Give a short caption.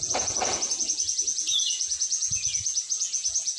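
Outdoor ambience.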